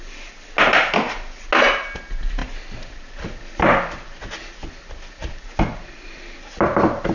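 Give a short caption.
Raw beef fillet being turned and patted on a bamboo cutting board as paprika is rubbed in: about a dozen irregular knocks and thuds of meat and hands against the wood.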